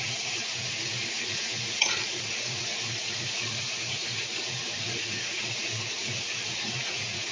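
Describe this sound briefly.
Seasoned beef neck bones searing in a hot skillet: a steady sizzle.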